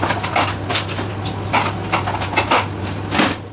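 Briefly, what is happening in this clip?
Broom sweeping a tiled floor.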